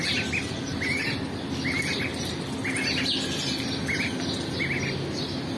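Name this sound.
duckling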